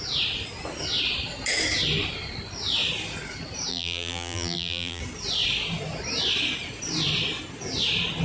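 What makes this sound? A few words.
bird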